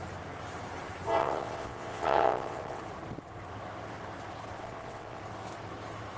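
Freight locomotive's air horn sounding two short blasts about a second apart, over a steady low hum.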